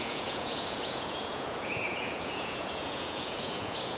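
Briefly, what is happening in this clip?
Woodland birds singing: many short chirps and trills from several birds, over a steady background hiss.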